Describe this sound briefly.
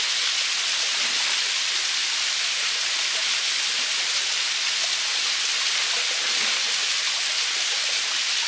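Small waterfall pouring into a rock pool.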